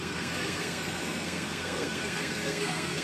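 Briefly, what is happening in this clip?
Excavator's diesel engine running steadily during demolition, mixed with street noise and indistinct bystander voices.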